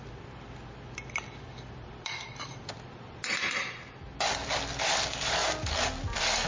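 A few light clinks of a glass bowl and utensil against a ceramic baking dish. Then, from about halfway, a run of crunchy rustling strokes as a silicone spatula stirs dry cereal, pretzels and candy into melted white chocolate.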